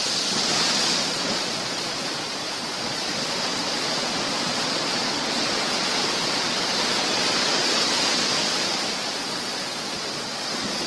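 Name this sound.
ocean waves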